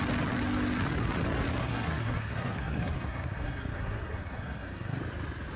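A motorcycle being ridden on the road, its engine mixed with wind rushing past the microphone; the noise grows quieter toward the middle as the bike eases off. A steady tone at the start stops about half a second in.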